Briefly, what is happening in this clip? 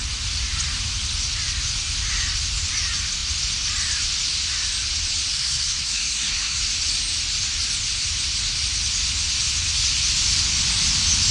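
A huge murmuration of common starlings: a steady rushing hiss of massed wingbeats and calls, with faint short calls picked out here and there, over a low rumble.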